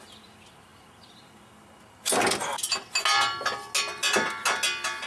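Metal clanking and clinking as the engine fan and its bolts are worked loose and pulled off a Ford 302 V8: a sudden loud knock about two seconds in, then a rapid run of sharp clanks and clicks with a metallic ring.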